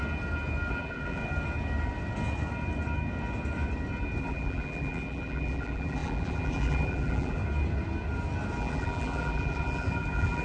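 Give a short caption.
Long freight train of autorack cars rolling past close by: a steady low rumble of wheels on rail, with a set of steady high-pitched tones held over it.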